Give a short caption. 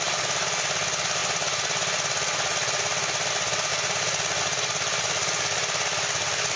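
Gravely L series walk-behind tractor's 7.6 hp single-cylinder engine running steadily with a rapid, pounding chug.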